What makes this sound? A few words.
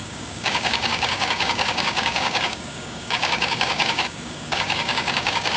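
machine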